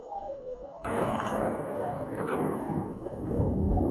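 Thunder: a sudden loud crack about a second in, going on as a rumble that grows heavier and lower toward the end.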